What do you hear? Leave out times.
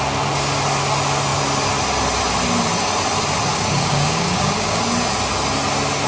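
CNC router spindle running at speed while its cutter mills a shallow pocket for a veneer inlay into a hardwood tabletop.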